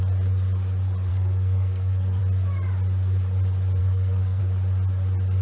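A steady low electrical hum, unchanging throughout. A brief faint high chirp comes about two and a half seconds in.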